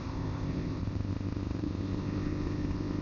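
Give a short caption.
Enduro dirt bike engine running under load on a rocky trail, its revs rising and falling again and again as the throttle is worked.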